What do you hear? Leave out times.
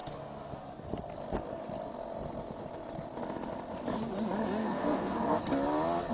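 Suzuki RM250 single-cylinder two-stroke motocross engine, heard on board, revving up and down as the bike is ridden hard, with scattered sharp knocks.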